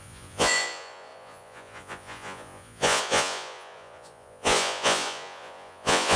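A shot timer gives a short beep, then a handgun fires: a single shot about a second later, then three pairs of quick shots, each sharp crack trailing off in echo. The second pair is spaced a little wider than the last.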